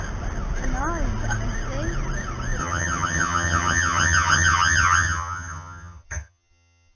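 Ambulance siren heard from inside a car over low road rumble: a slow wail, then a fast up-and-down yelp at about three cycles a second. It fades out about six seconds in, then a click, a moment of silence, and the road noise fades back.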